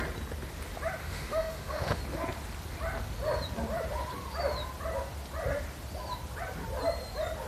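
Puppies yipping and whining in play, a steady run of short, faint calls about two or three a second.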